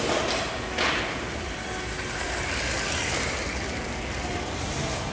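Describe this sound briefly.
Motorised LEGO high-speed passenger train running past close by on plastic track, heard over the steady hubbub of a busy shopping centre.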